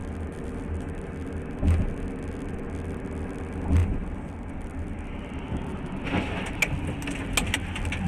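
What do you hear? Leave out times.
Steady road and engine noise of a car driving, heard from inside the cabin through a dashcam.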